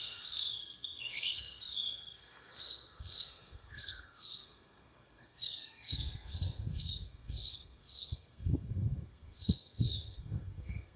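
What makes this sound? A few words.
bird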